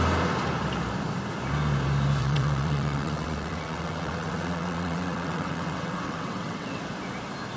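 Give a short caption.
Motor vehicles passing out of sight.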